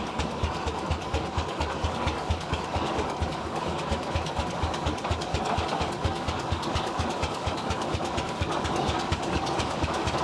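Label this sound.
tractor engine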